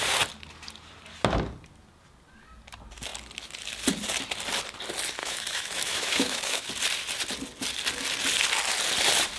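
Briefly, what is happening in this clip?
Paper mailer envelope rustling and crackling as it is torn open.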